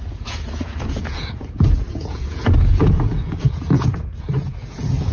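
Handling noises: irregular thumps and knocks, the loudest a heavy thump about two and a half seconds in.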